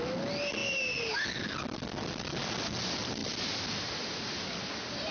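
Water rushing and splashing loudly around a log-flume boat, starting suddenly and holding steady. About half a second in comes a short tone that rises then falls.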